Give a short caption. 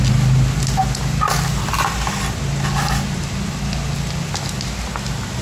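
Cats crunching dry kibble from a plastic bowl: scattered crackly clicks of chewing.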